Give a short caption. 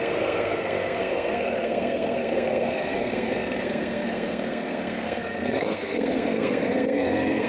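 Dirt bike engine under way on forest single track, the throttle opening and closing so the engine note rises and falls.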